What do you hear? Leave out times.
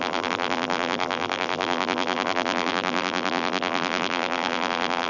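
Flatbed rice dryer's single-cylinder diesel engine running steadily, belt-driving the axial blower fan that pushes drying air through the grain bed: a loud, even machine drone with rushing air.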